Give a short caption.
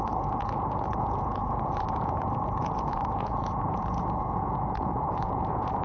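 A motorcycle riding through heavy rain: a loud, steady rush of wind and rain noise over the running bike, with many sharp ticks of raindrops striking.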